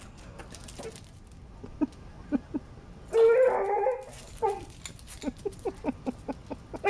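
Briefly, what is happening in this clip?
Basset hound barking at a hen that is going after her food: several loud barks spread out, with shorter, quieter yips between them.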